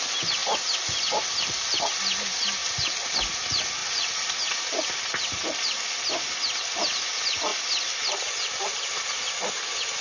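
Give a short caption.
Chicken pieces sizzling in a metal pan over an open wood fire: a steady hiss with scattered pops and crackles.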